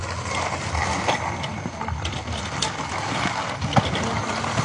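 Plastic toy construction vehicles being pushed through loose soil: a scatter of light clicks and scraping over outdoor background noise.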